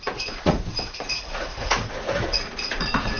Sound effects > Objects / House appliances
People interaction noise bus
A series of me recording multiple takes in a medium sized bedroom to fake a crowd. Clapping/talking and more original applause types, at different positions in the room. Recorded with a Rode NT5 XY pair (next to the wall) and a Tascam FR-AV2. You will find most of the takes in the pack.
object, crowd, XY, indoor, noise, solo-crowd, FR-AV2, NT5, silent, processed, mixed, Tascam, Rode